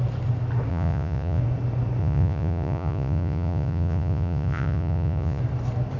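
A steady low hum, with faint voices now and then.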